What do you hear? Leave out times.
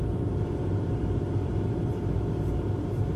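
Cab of a Siemens Eurosprinter class 120 electric locomotive at a standstill: a steady electrical hum with several high steady tones, over a low rumble from a container freight train rolling past on the adjacent track.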